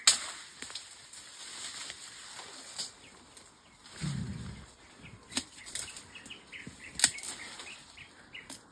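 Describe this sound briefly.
Leafy forest vegetation rustling.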